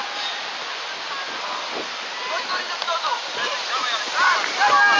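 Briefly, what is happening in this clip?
Scattered distant shouts and calls of players on a football pitch, short and high-pitched, over a steady background hiss.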